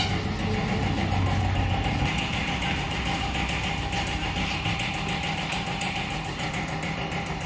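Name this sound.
machine motor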